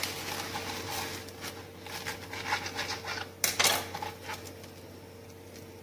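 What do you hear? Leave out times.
A knife cutting through crisp grilled sandwiches on a chopping board.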